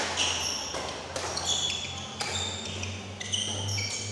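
Badminton rackets smacking the shuttlecock several times in a fast doubles rally, with many short high squeaks of players' shoes on the court surface. A steady low hum runs underneath.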